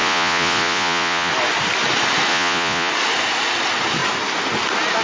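Small waves washing onto a sandy beach, a steady rush of surf, with a single sharp click about four and a half seconds in.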